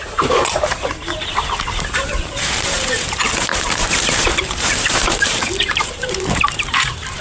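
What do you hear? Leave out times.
A flock of Sonali chickens, about ten weeks old, clucking and chirping, with many short calls overlapping.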